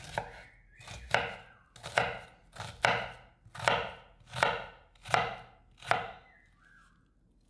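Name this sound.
knife chopping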